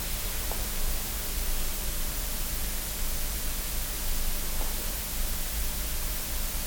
fröndenberg, niederheide, garage of family harms
third recording of the sound and light installation of finnbogi petursson in the garage of the family harms - here interrupted by spontaneous laughter of the families son.
9 April 2010, ~17:00